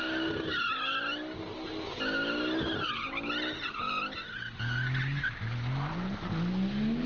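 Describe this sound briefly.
Car engines revving hard as cars drift around cones, tyres squealing and skidding on wet concrete.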